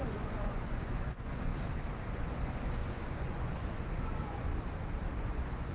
Songshan Dist., Taipei City - soundwalk
walking in the street, The crowd, Discharge, Traffic Noise, Binaural recordings, Sony PCM D50 + Soundman OKM II